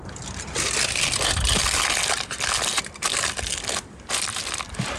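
Coarse salt crunching and crackling under a hand as it is pressed and packed around a whole sturgeon for a salt crust, in a few stretches with short pauses.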